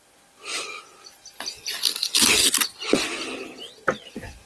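Knife cutting through prickly pear cactus pads: crunching, tearing strokes in several bursts, with a sharp click about three seconds in.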